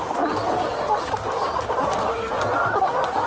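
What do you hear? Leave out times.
A caged flock of brown layer pullets clucking and calling over one another in a constant chorus, with scattered light clicks.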